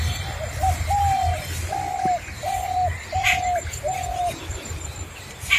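A bird calling a series of about six short, level hooting notes, evenly spaced, over faint outdoor background noise. Two brief sharp knocks come near the middle and near the end.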